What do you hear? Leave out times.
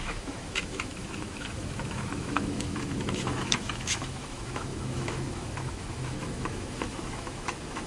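Irregular light clicks and taps of a small hand tool and fittings being handled on a scale model aircraft's dummy engine and gun mounts.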